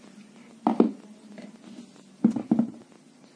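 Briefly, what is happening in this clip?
Handling noise from an opened angle grinder being moved about: two short clusters of knocks and clatters.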